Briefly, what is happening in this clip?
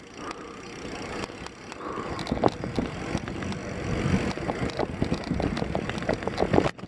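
Mountain bike rolling down a dirt singletrack: tyre noise on the dirt, with knocks and rattles from the bike as it goes over bumps, heard through a handlebar-mounted camera.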